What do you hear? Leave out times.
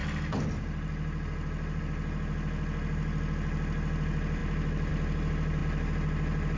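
Perkins diesel engine of a Mosa GE 35 PSX super-silenced generator set running steadily at constant speed with its canopy lid open.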